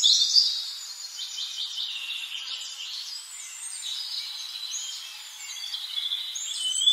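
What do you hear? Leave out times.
Birdsong.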